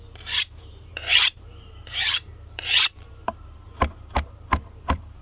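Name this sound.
rasping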